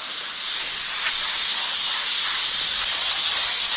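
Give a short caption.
Gravity-feed paint spray gun hissing steadily as compressed air atomises the last coat of silver basecoat.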